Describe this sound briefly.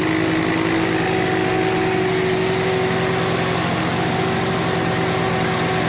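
An engine running steadily under a loud, even hiss of heavy rain.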